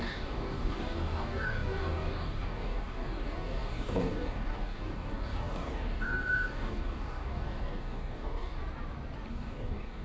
大安站, 信義路四段, Taipei City - walking into the MRT station
Away from the main road, into the MRT station